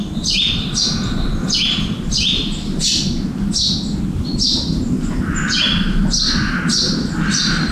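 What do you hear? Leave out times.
Birds calling and chirping.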